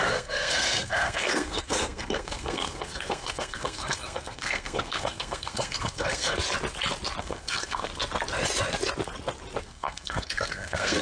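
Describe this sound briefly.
Close-miked chewing of braised lamb head meat, with many short wet mouth clicks and the tearing of sauce-soaked meat pulled apart by gloved hands.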